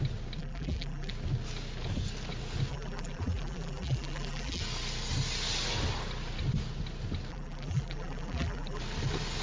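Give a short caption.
Cloudburst rain heard from inside a moving car: a steady rushing of rain and tyres on a wet road, with many irregular low thuds of heavy drops hitting the windscreen.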